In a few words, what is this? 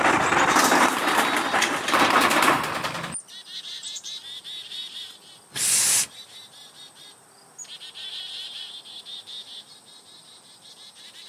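shopping cart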